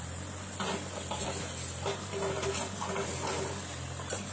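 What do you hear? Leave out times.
Bobcat E37 compact excavator's diesel engine running steadily, with frequent light clicks and clinks on top of the hum.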